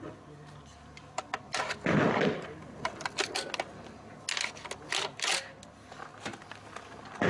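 Clicks and clacks of a Balıklı Makarov S20 magazine-fed 20-gauge shotgun being handled and readied to fire, with a louder clack about two seconds in. Near the end comes a heavier knock as the gun is settled onto a shooting rest.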